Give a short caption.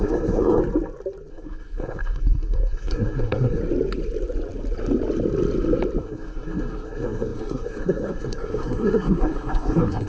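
Muffled water churning and gurgling around a camera held underwater while snorkelling, with a few sharp knocks.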